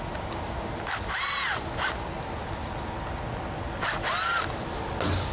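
Cordless drill/driver run in two short bursts to loosen the fasteners on a hose ball stop, its motor whine rising and falling in pitch each time. Near the end comes a single sharp knock.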